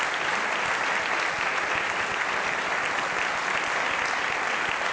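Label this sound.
applause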